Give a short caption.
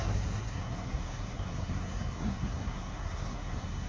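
Moving train heard from inside a passenger carriage: a steady running rumble with a thin, steady whine over it.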